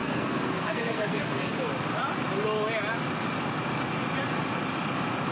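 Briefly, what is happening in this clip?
Busy street-food stall ambience: a loud, steady din with people's voices chattering in the background.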